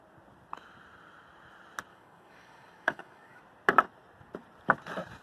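Paper and an envelope being handled on a wooden table: scattered sharp taps and rustles, busiest and loudest near the end. About half a second in, a faint high steady tone sounds for a second or two.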